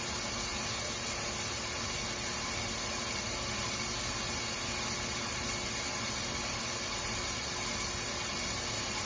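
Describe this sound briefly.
Brake lathe spinning a brake rotor while its cutting bits skim the rotor faces: a steady whir and hiss of the resurfacing cut, which trues a warped rotor.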